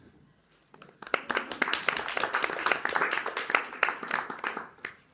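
Audience applauding: a round of hand clapping that starts about half a second in and dies away near the end.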